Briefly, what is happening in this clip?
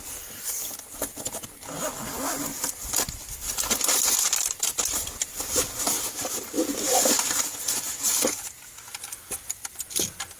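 Close handling noise: rustling and scraping of clothing and gear with scattered clicks and knocks, as an angler holds a caught flathead catfish.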